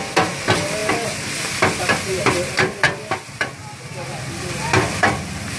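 Rice pin noodles (lot cha) stir-frying on a wide steel pan: a metal spatula scrapes and clacks against the pan about three times a second over a steady sizzle. The strokes ease off for about a second past the middle, then pick up again.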